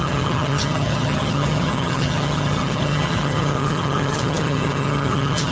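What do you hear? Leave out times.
A microdermabrasion machine's suction pump running with a steady hum while its wand is worked over the skin.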